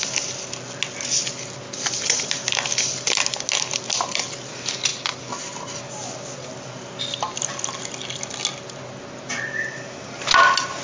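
A paper yeast packet crinkling and being tapped as the yeast is shaken into a plastic cup. Then come small handling clicks and warm water poured from a plastic measuring cup, with one sharp plastic knock near the end.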